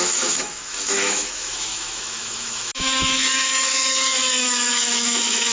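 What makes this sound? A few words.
rotary tool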